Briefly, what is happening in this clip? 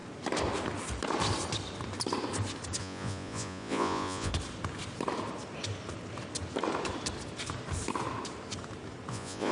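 Tennis rally.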